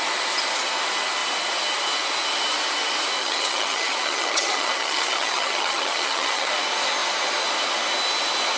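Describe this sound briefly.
Textile-finishing machinery running steadily: an even rushing noise with a few steady high tones over it and occasional faint ticks.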